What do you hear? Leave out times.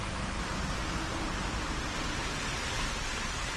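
Road traffic on rain-soaked asphalt: cars driving past with a continuous hiss of tyres on the wet road, swelling now and then as one passes close.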